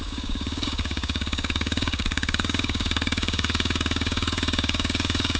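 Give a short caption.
Yamaha Raptor 350 ATV's single-cylinder four-stroke engine running while being ridden, the throttle opened and eased off several times.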